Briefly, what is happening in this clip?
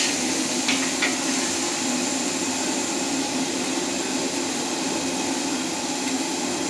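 Steady frying noise from a large steel wok of fried flat rice noodles over its burner.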